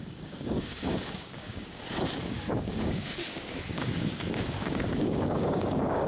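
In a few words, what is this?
wind noise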